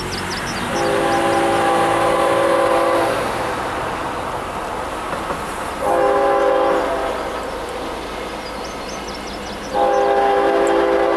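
Distant freight diesel locomotive's multi-chime air horn sounding a chord in three blasts, long, short and long, the closing part of the long-long-short-long grade-crossing signal. A low locomotive rumble runs beneath.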